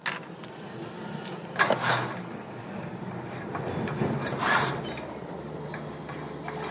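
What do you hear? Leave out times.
Felt-tip marker rubbing across thin sheet-metal flashing as lines are drawn on it, with a few sharp clicks and taps from the metal sheet being handled.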